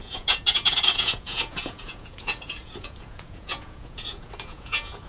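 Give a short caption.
A metal utensil scraping and clicking against the inside of a Petromax cast-iron Dutch oven, loosening the baked cinnamon rolls.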